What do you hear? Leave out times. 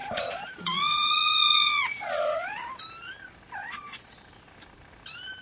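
Siamese kitten mewing over and over in high-pitched calls. The calls are loud and long through the first two-thirds.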